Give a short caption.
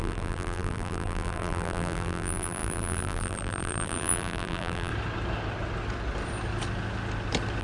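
Steady city road traffic heard from a moving bicycle.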